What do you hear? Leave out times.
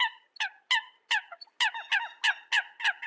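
A flock of Eurasian coots calling.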